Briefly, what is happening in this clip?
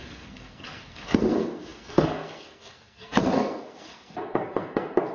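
Scattered knocks and clicks of tile work.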